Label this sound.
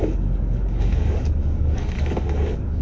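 hairbrush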